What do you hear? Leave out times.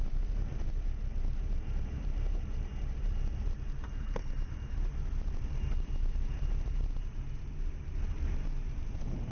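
A vehicle's engine idling, heard from inside the cab: a steady low hum under an even rushing noise.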